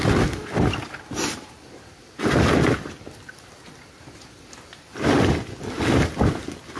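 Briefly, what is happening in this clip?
Peeled bamboo shoots being picked up by hand and packed into woven plastic sacks: irregular clunks of the shoots knocking against one another, mixed with rustling of the sack, in uneven bursts with short pauses.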